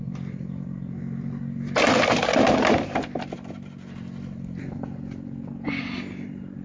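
Long green bamboo pole dropped onto a pile of cut bamboo poles: a loud hollow clattering crash about one and a half seconds in, followed by a few lighter knocks as the poles settle.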